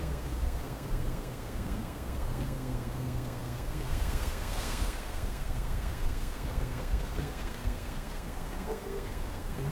Ambiance - Axat, France - field recording - country
Recorded with a Zoom H4n. Quiet atmosphere in this country side place. Beauty of the rain, the moon and spoken words far away...
11 June 2014, 23:58